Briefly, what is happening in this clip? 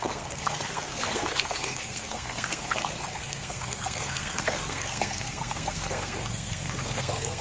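Shallow river flowing, with many small splashes and slurps as a crowd of fish snatch food pellets at the surface.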